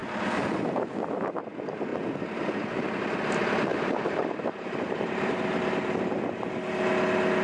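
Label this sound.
truck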